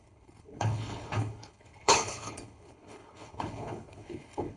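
A hand mixing grated potato and arrowroot in a stainless steel bowl. The bowl knocks and scrapes in irregular bursts, the loudest about two seconds in.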